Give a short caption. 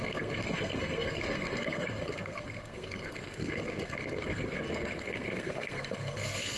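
Scuba breathing through a regulator underwater, heard through a camera's waterproof housing.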